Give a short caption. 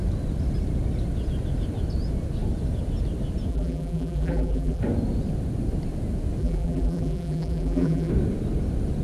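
Steady low rumble like wind on the microphone.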